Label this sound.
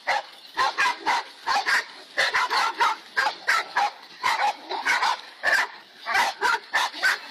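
dog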